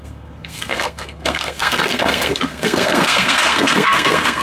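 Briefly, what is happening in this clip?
B&B charcoal briquettes being poured from their bag into a steel firebox basket, clattering against the metal and against each other.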